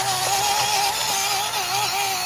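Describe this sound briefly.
WPL C24 RC truck's upgraded stage-3 electric motor and gearbox whining, pitch wavering with the throttle.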